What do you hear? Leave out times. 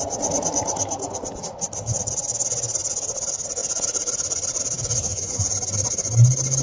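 Felt-tip marker scratching on paper as it colours in an area.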